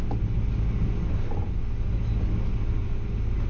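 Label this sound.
train horn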